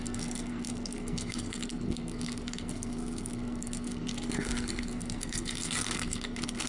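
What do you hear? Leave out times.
Foil wrapper of a 1995-96 Fleer basketball card pack being torn open and peeled back by hand, crinkling and tearing.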